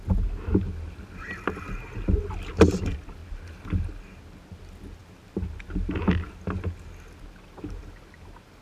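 Water slapping against a plastic fishing kayak's hull, with wind on the microphone and irregular knocks and thumps of gear and rod against the hull. The sharpest knock comes about two and a half seconds in, and the knocks die down near the end.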